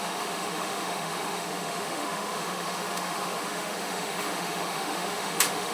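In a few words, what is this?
mechanical hum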